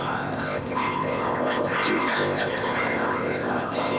(binaural) while wandering around Vatican area i was swarmed by crowd of all nationalities, leaving the St. Peter's Square. bells were ringing intensely all over the city, echoes coming from all directions.
Rome, Italy